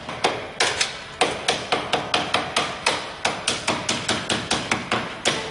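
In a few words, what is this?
hammer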